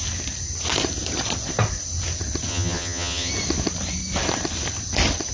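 Footsteps on leaf litter and undergrowth on a forest slope, an uneven run of rustles and small snaps, with two sharper clicks about half a second in and about four and a half seconds in.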